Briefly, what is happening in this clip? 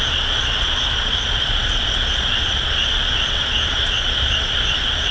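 Night chorus of calling insects and frogs.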